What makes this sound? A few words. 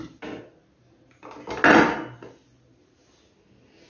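water tap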